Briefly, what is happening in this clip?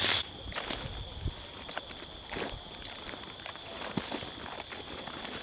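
Footsteps crunching through dry leaf litter and twigs, over a steady high-pitched insect trill.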